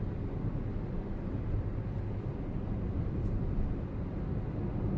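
Steady low hum of a 2019 Ford Ka 1.0 cruising on a highway, heard from inside the cabin: engine and road noise without change or events.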